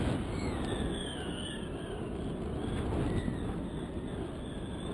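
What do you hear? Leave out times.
Wind rushing over a kite-borne GoPro camera's microphone: a steady low roar with faint wavering high whistles.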